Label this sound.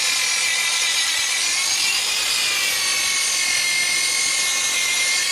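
polisher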